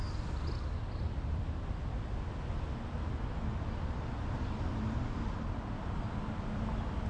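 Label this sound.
road traffic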